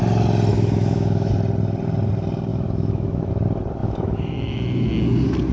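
Sport motorcycles passing on the road, a steady low engine note from the first bike. About four seconds in, a higher engine note comes in briefly.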